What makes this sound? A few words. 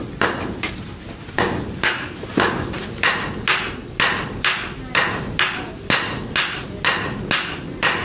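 hammer on anvil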